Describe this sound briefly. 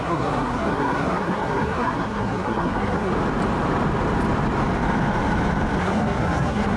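Steady road and engine noise of a car driving on a highway, heard from inside the cabin.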